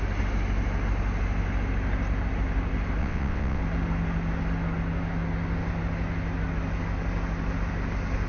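Small fishing trawler's engine running with a steady, even drone.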